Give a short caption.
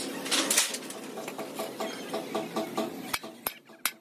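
Metal tools or parts clinking against metal. First comes a quick run of light, regular ticks over a steady background noise.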